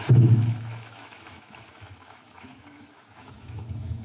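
A single dull thump about a third of a second in, fading within a second, followed by faint hall noise.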